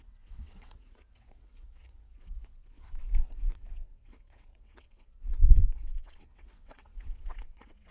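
Close-up chewing of a mouthful of crispy fried chicken sandwich, with many small crunches of the breaded fillet. A louder low, muffled sound comes about five and a half seconds in.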